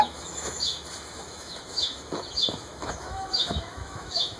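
A bird calling in a series of short falling chirps, about two a second, with a short sharp sound just after the start and a few faint knocks.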